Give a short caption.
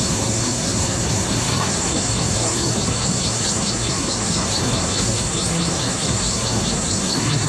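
Outdoor rural ambience: a steady high insect hiss.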